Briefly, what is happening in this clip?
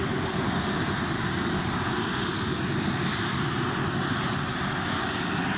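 Boeing 737 jet engines running.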